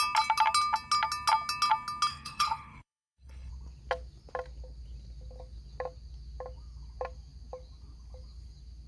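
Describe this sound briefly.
A bell worn by a grazing water buffalo clanking in rapid, irregular runs of strikes with short pauses between them.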